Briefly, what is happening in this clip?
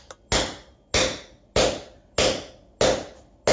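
Short-handled sledgehammer striking a steel anchor bolt to drive it into an adhesive-filled hole in a concrete floor.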